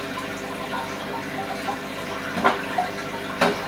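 Aquarium water trickling with a steady low hum of the tank's pump, and two short sharp sounds about a second apart near the end.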